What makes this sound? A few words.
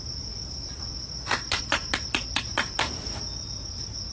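insects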